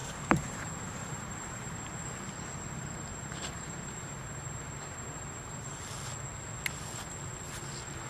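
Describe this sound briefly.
Steady high-pitched insect drone over a low outdoor hiss, with a few sharp clicks.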